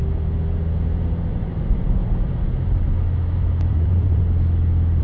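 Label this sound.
car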